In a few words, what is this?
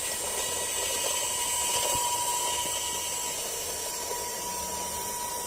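electric motor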